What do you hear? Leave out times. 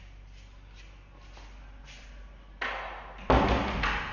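Sharp knocks and lighter taps that ring on briefly in a hard-surfaced room.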